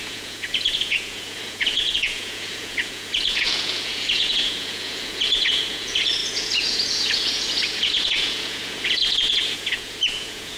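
Birds chirping and calling, many short high-pitched chirps in quick, irregular succession over a faint steady hiss.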